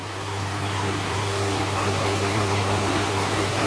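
A steady rushing noise that slowly grows louder, over a low hum.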